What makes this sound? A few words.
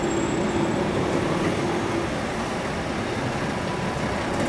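truck engine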